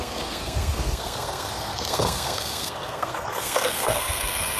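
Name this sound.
toy train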